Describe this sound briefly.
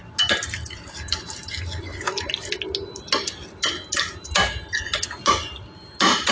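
Metal spoon stirring a thick white sauce in a glass bowl, clinking and scraping against the glass in irregular clicks.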